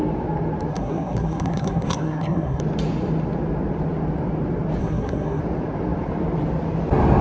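Plastic snack-bar wrapper crinkling in the hands for a couple of seconds, in crisp crackles over the steady hum of a subway station. Near the end a louder rumble from an arriving subway train sets in.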